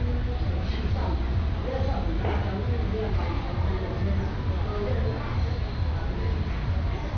湖口三元宮, Hukou Township - Walking in the temple
Walking in the temple